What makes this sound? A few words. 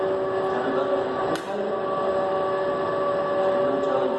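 machinery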